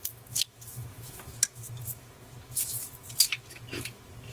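A slice of thick-cut cooked bacon being torn apart and chewed: a run of short, irregular, crisp crackles and snaps.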